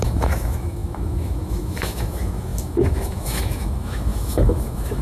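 Footsteps climbing outdoor steps: a few scattered, irregular knocks, the loudest about three seconds in, over a faint low rumble.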